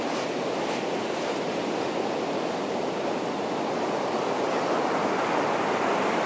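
Ocean surf: a steady wash of breaking waves on a beach.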